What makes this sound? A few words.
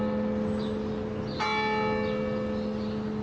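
church bell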